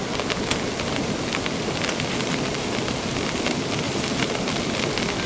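Steady hiss of heavy rain, with scattered sharp ticks of drops striking close by.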